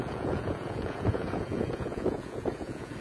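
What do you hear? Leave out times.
Wind rushing over the microphone and motorcycle engine noise while riding alongside a motorcycle on the move, a loud, steady rough rush.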